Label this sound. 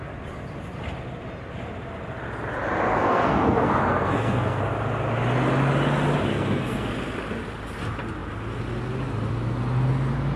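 road traffic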